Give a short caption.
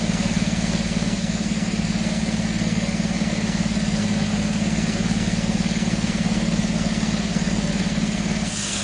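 Circular sawmill running between cuts, its big blade spinning free and its power unit giving a loud, steady drone.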